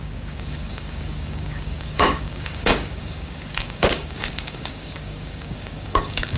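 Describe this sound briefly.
A handful of sharp knocks and clicks at uneven intervals.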